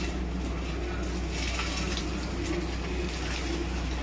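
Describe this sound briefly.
Potato-and-rice-flour dough bullets deep-frying in hot oil in a steel kadai: a steady sizzle with small crackles as more pieces are dropped in.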